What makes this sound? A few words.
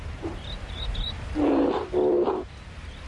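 bear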